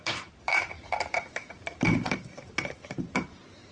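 Irregular light clicks and knocks from skincare containers being handled, about a dozen in all, the loudest about two seconds in. A faint steady high whine runs under the middle of it.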